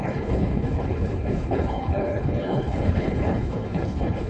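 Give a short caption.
JR East E235-series Yamanote Line electric train pulling into the platform.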